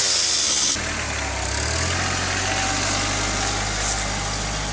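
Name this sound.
chainsaw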